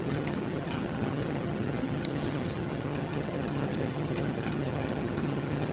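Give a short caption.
Steel quill pen nib scratching lightly across glass as fine lines of enamel are drawn: many short, faint, sharp scratches over a steady low hum.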